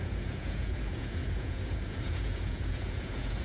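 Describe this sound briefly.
Passenger train running, heard at a sleeping-car window.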